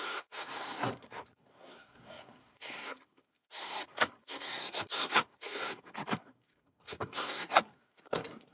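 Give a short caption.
Cordless drill-driver running in repeated short bursts, drilling pilot holes and driving screws into the edges of a birch plywood drawer box. Between runs, the motor whine rises and falls, with sharp clicks from handling the wood.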